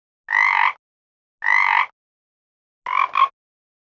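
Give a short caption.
Frog croaking.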